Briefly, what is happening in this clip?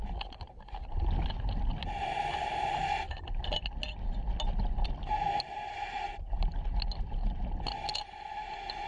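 A diver breathing underwater through a regulator.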